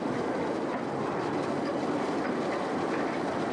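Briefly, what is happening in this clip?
Hythe Pier Railway's small electric train running along the pier track, its wheels rattling on the rails.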